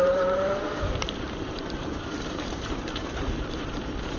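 Electric bike motor whining, rising in pitch as the bike picks up speed, then dropping away about a second in. After that, wind buffets the microphone over tyre rumble on the road.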